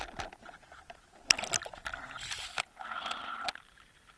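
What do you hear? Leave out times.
An action camera in its waterproof housing knocking and clicking against the fishing rig as it is handled, with a quick run of sharp knocks.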